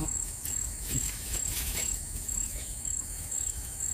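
An insect chirring in a high, steady tone that pulses about three times a second.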